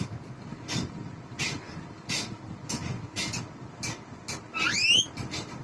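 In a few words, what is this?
parakeet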